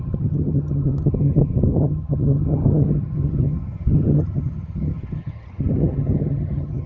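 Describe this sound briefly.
Wind buffeting the microphone.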